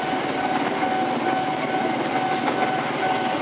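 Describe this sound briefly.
Locomotive-hauled passenger train coaches rolling past over a level crossing, with a dense rumble and clatter of wheels on rail. A steady high warning tone sounds over it, the level crossing's alarm, and stops as the last coach clears.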